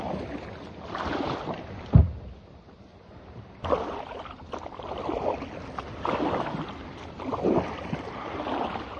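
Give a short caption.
Kayak paddle strokes.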